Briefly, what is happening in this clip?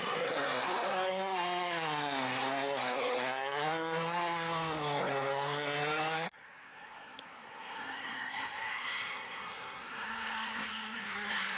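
Ford Escort Mk2 rally cars driven flat out one after another: engines revving hard and dropping back between gears and into corners, with tyres scrabbling over loose gravel.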